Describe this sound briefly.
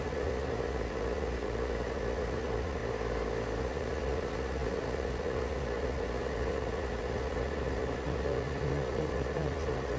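A steady machine hum at an even level, like a motor or engine running.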